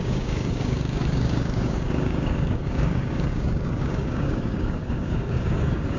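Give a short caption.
Motorcycle engines running while riding along, under a heavy, steady rumble of wind on the microphone.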